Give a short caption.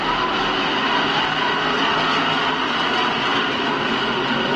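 Pack of NASCAR K&N Pro Series West stock cars' V8 engines running at race speed out of sight around the oval, a loud steady drone that grows slowly louder as the field approaches.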